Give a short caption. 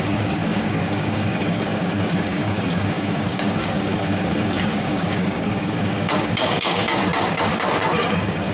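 A spatula stirring mung dal in a frying pan over the heat, with a steady light sizzle.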